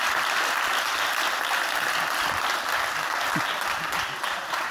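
Audience applauding: dense, steady clapping from a large crowd that begins to die down near the end.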